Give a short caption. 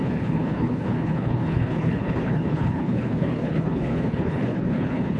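Running sound inside a JR Tokai KiHa 75 diesel railcar.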